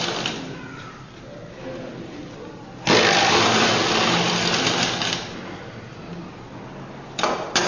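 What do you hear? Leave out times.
Electric sewing machine stitching a gold lace border onto net fabric. It runs in bursts.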